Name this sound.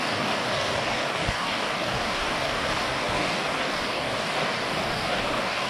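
river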